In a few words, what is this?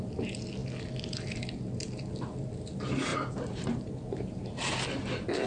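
chewing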